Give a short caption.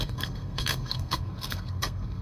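Small hand trowel digging into loose, stony soil: irregular scrapes and clicks of the blade against grit and stones.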